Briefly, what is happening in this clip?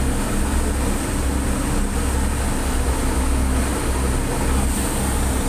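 Motor vessel's diesel engines running steadily under way, a deep low drone with a steady hum over it, mixed with the rush of water churned up in the wake.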